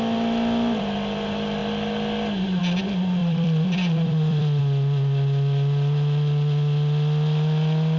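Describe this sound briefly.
Formula Renault 2.0 race car's four-cylinder engine heard from onboard. The pitch climbs through the gears, with a quick step at each shift.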